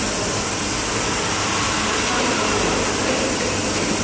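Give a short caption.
Steady fan-like hum of a factory floor.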